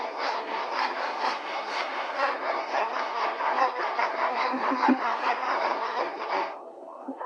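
Hand sanding of wood boards with sandpaper, smoothing dried wood putty, in quick back-and-forth strokes of about three or four a second. The rubbing stops suddenly about six and a half seconds in.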